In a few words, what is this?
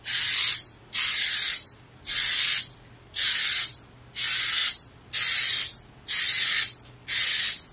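spray can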